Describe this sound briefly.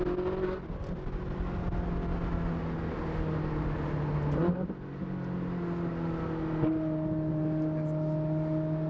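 Ferrari 458 Italia's naturally aspirated V8 through an iPE exhaust, heard from inside the cabin on the move. The engine note rises and falls repeatedly with throttle, and its pitch jumps sharply several times at gear changes.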